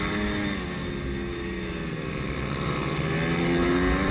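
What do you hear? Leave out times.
Pit bike's small single-cylinder engine heard on board, revving up through the gears on each straight and dropping back under braking into the corners, over and over.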